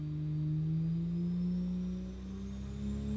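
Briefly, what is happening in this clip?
BMW B58 turbocharged inline-six engine running under load on an engine dyno during a power pull, revving steadily upward from about 3,200 to 4,200 rpm.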